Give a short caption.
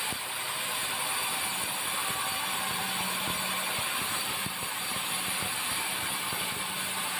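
Band sawmill blade cutting lengthwise through a white meranti log, a steady high-pitched saw noise with a faint low machine hum underneath, running without a break.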